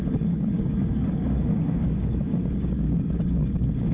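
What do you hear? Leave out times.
Steady wind rumble on an action camera's microphone, with road noise, from an e-bike riding along a road.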